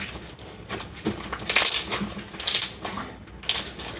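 Homemade slime being kneaded and squeezed by hand, giving a handful of short, irregular squishes, the loudest about two seconds in.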